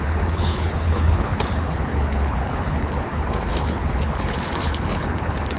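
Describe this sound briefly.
Outdoor city ambience, a steady low rumble.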